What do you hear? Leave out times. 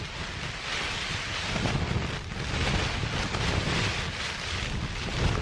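Strong, gusting wind buffeting the microphone with a low rumble, over the steady hiss of heavy rain.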